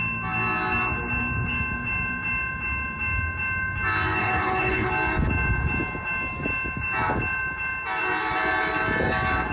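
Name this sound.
train horn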